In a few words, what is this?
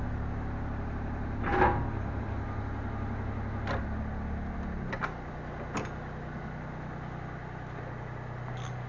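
excavator engine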